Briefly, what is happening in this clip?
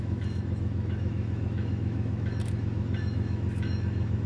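Diesel-hauled train rolling past: a steady low engine rumble with wheels clicking over the rail joints in a regular rhythm, growing slowly louder.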